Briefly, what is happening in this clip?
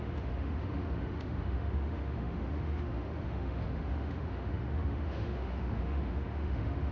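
Steady low rumble of restaurant background noise, with a few faint clicks scattered through.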